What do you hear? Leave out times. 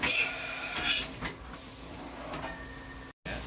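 2008 Matsuura H-Plus horizontal machining center running with a steady hum.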